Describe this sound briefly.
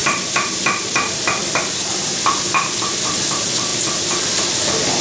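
Chef's knife dicing red bell pepper on a wooden chopping block.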